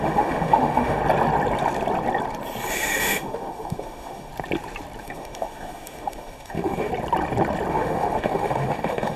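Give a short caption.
Scuba diver breathing through a regulator, heard underwater.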